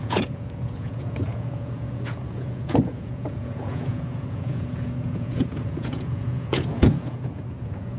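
A motor hums steadily, with several sharp knocks over it, the loudest two close together about seven seconds in.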